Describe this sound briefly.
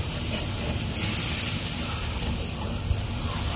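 Thick top sirloin steaks sizzling as they sear over the hot coals of a charcoal kettle grill while being turned with tongs.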